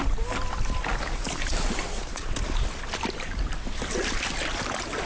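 Wind buffeting the microphone on an open shoreline, with small water lapping at the rocks and scattered light clicks and knocks.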